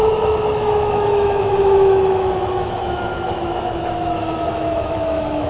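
Nagoya Municipal Subway N3000 series train running, heard from inside the car: the motor whine falls steadily in pitch as the train slows, over a steady running rumble, with a couple of clicks about the start.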